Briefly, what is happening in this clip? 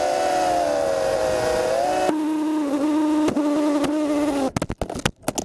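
Brushless motors and props of an FPV racing quadcopter (RCX 2206 1950 kV motors), heard from its onboard camera, whining at steady throttle with slight pitch wavers.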